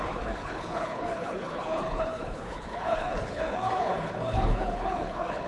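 Indistinct shouting voices from the spectators and the fighters' corners, with dull thuds of kicks and footwork on the ring canvas; a deeper thump about four and a half seconds in.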